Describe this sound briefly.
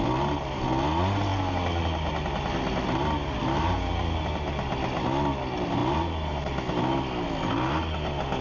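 Simson S50 B2 moped's 50 cc two-stroke single-cylinder engine running under way.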